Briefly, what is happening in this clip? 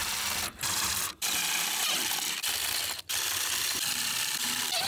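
DeWalt cordless impact driver with a 10 mm socket running in reverse, hammering as it backs bolts out of the solar panel's mounting feet.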